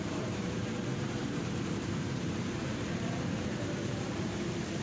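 Steady low background rumble of a large indoor hall, the kind made by ventilation and room noise, with a faint steady hum and no distinct events.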